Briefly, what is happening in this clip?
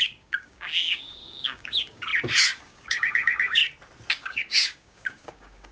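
Budgerigar chattering and warbling: long runs of fast chirps, clicks and trills, broken by a few short pauses.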